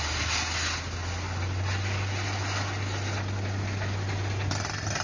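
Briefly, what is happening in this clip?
Truck-mounted borewell drilling rig running and drilling: loud, steady engine drone under a heavy hammering, grinding din from the drill rod working in the bore.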